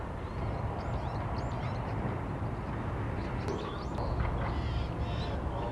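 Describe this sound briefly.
Birds calling in many short high chirps, scattered throughout, over a steady low rumble of ambient noise.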